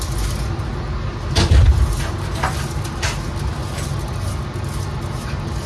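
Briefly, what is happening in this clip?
Drained rice tipped and scraped from a steel strainer into a pot of hot water: a soft patter of grains and water, with a few knocks of the strainer against the pot.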